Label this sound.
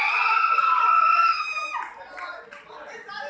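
voice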